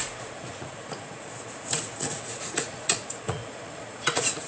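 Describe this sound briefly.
Scattered light knocks and clicks with some rubbing as kitchen utensils are handled, about six in all.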